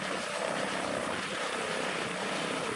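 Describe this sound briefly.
Airbus H145 D3 five-bladed helicopter running steadily, a thin high turbine whine over dense rotor noise, as it settles from a low hover onto the pad and keeps its rotors turning on the ground.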